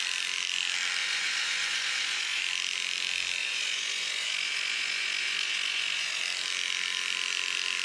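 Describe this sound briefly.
Electric dog-grooming clippers running steadily as the blade cuts through a dog's coat.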